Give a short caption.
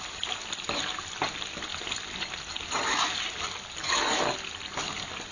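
Ginger paste and turmeric sizzling and crackling in hot oil in a steel pan. A steel spoon stirs through it.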